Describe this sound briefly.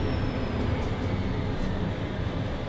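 Mercedes-Benz Citaro II city bus under way, heard from inside: the diesel engine pulls.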